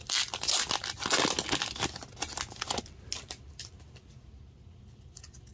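Foil wrapper of an Upper Deck hockey card pack being torn open and crinkled: a dense run of sharp crackles for about three seconds that then dies away to a few faint clicks.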